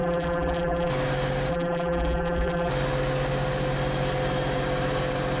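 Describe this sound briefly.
Steyr tractor's diesel engine running at a steady speed while towing, heard from inside the cab: an even drone with a clear, steady hum.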